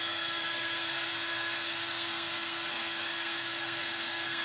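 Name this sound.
hair dryer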